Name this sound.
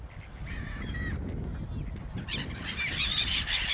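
gull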